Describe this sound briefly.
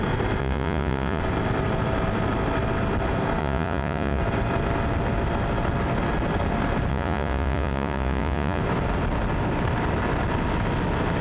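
Honda NXR Bros single-cylinder four-stroke motorcycle engine under way.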